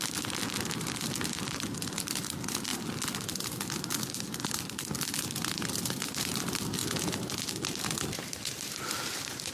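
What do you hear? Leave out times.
Open bonfire of cut olive branches crackling with many sharp pops.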